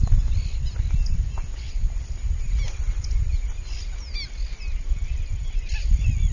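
Wind rumbling on the microphone, with birds chirping in short sweeping calls, most of them around the middle, over a steady high-pitched hiss.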